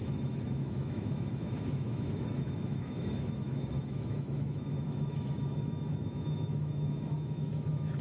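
Steady drone of an ATR 72's turboprop engines and propellers, heard inside the passenger cabin during the approach to landing. A strong low hum sits under faint, steady high whines.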